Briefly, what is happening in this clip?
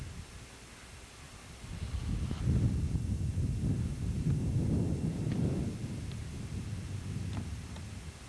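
Wind buffeting a camcorder microphone outdoors.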